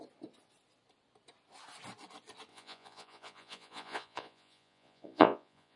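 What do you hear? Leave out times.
A folding knife sawing through a crusty loaf on a wooden cutting board, the crust crackling and rasping in two cuts. Sharp knocks on the board come between the cuts.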